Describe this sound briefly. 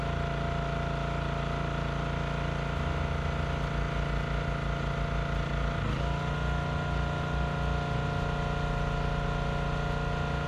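Performance Built gas log splitter's small engine running steadily, its pitch dipping briefly a few times under load as logs are split.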